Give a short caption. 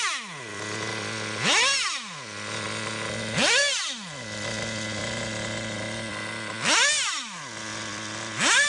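Traxxas Jato 3.3's two-stroke nitro engine running with the car standing still.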